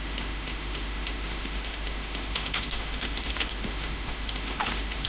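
Computer keyboard typing: faint, irregular key clicks, sparse at first and coming more often after about a second and a half.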